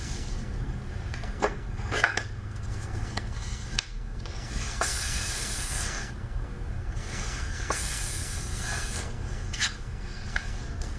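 Fingertips rubbing over the sandpaper of Montessori sandpaper letter cards, with two longer scratchy strokes, and light taps and knocks as the cards are handled and set down on the table.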